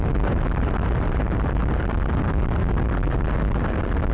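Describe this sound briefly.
Loud, steady wind rush over the microphone of an onboard camera on an AXN Floater Jet RC plane in flight, mixed with its electric pusher motor and propeller running.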